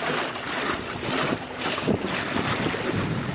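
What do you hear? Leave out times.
Wind buffeting the microphone over choppy sea water splashing and lapping, swelling and easing in irregular gusts.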